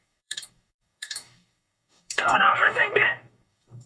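A person's faint, unintelligible voice in short hissy snatches, with a louder breathy stretch of about a second around the middle.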